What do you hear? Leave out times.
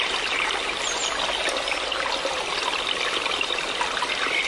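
Running water, a steady trickling stream, even and unbroken throughout.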